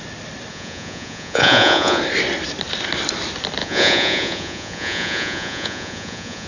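A person whispering close to the microphone in three short spurts, the first about one and a half seconds in and the loudest, with a few small clicks between the first two.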